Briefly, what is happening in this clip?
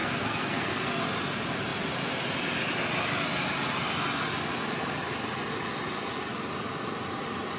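Steady road traffic noise, swelling and fading as vehicles pass.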